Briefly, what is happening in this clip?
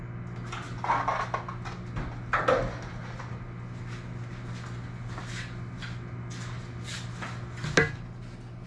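Fishing rods in rod socks being set into PVC pipe coupler holders on a garage door: scattered knocks, clicks and rustles.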